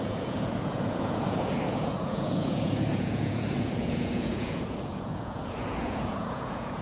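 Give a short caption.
Road traffic.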